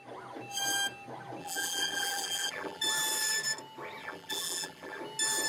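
CNC router carving a relief pattern into a wood panel: the spindle gives a steady high whine, and louder whining bursts come and go every second or so as the cutting head moves. The whine steps slightly higher about two and a half seconds in.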